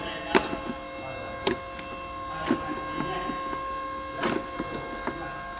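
Hard plastic fuse-box cover in a car's engine bay being handled, knocking and clicking several times, over a steady hum.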